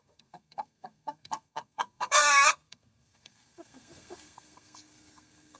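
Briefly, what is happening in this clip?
Hen cackling.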